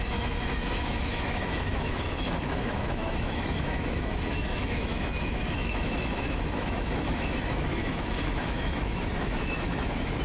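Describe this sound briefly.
Freight cars of a long train rolling past close by: a steady, unbroken noise of steel wheels on rail, with faint high tones held over it.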